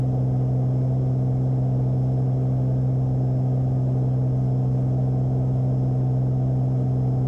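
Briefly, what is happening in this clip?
Beechcraft Bonanza's six-cylinder piston engine and propeller droning steadily in the cabin, at reduced approach power with the propeller set to high RPM.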